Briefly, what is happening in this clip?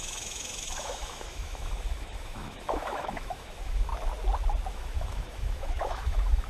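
Outdoor ambience beside a shallow, slow river: faint water flow, low rumbling gusts of wind on the microphone with a few bumps, and scattered small clicks.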